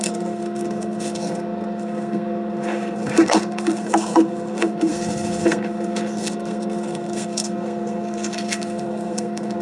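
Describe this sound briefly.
White cardstock strips being handled and folded by hand: scattered light taps and paper crinkles.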